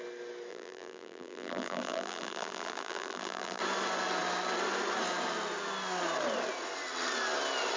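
Countertop blender motor running with a thick avocado puree in the jar. It runs steadily at low speed, then about one and a half seconds in jumps to a louder, higher speed. Its pitch sags and then picks up again near the end.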